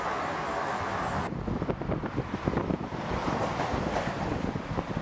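Wind buffeting an outdoor microphone in gusts, a rough, uneven rumble. It starts with an abrupt change about one and a half seconds in, where a steadier hiss cuts off.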